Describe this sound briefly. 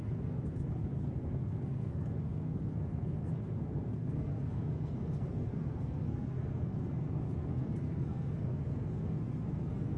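Steady cabin noise inside a Boeing 777-300ER: the engines and the rush of air over the fuselage, a constant low rumble that does not change.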